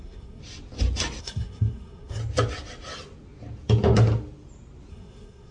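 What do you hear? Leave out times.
Kitchen knife cutting green passion fruit on a wooden chopping board: irregular knocks and scrapes as the blade goes through the rind and hits the board.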